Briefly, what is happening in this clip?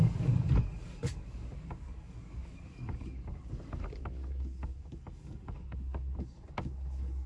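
Hand screwdriver backing Torx screws out of a car dashboard display's mounting: scattered light metal and plastic clicks and scrapes over a steady low hum.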